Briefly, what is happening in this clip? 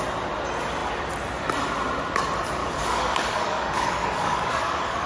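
Pickleball paddles striking a plastic ball during a doubles rally.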